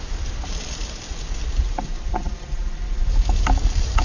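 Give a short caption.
Rotisserie chicken sizzling on a gas grill as fat and juices drip.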